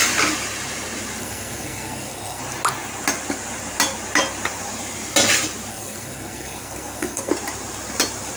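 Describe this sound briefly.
Perforated metal ladle clinking and scraping against an aluminium wok and a steel bowl while cooked greens are scooped out. Scattered single clinks.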